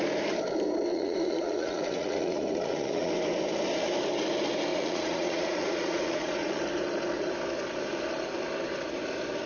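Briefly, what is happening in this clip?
Heng Long Leopard 2A6 radio-controlled model tank running.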